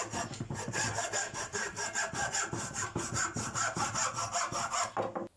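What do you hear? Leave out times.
Hand hacksaw cutting through a wooden handle held in a bench vise, with steady back-and-forth rasping strokes.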